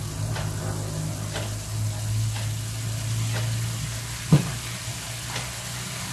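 Wooden spoon stirring diced pork in a stainless steel skillet, with faint scrapes roughly once a second and one sharper knock of the spoon on the pan about four seconds in, over a low steady hum.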